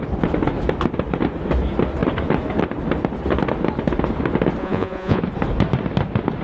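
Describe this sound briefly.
Fireworks display: a dense, continuous barrage of bangs and crackling aerial shell bursts.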